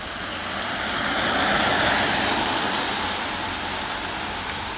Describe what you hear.
Sound effects > Vehicles
car rain 05
car, engine, rain, vehicle